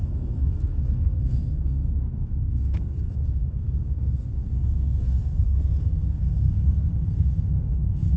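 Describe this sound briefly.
Steady low rumble of road and engine noise inside a moving car's cabin, with a few faint ticks.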